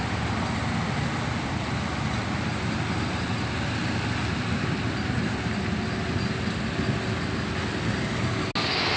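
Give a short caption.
Volvo FH 440 truck's inline-six diesel engine pulling a tipper trailer up a wet dirt track, running steadily and easing slightly as it moves away.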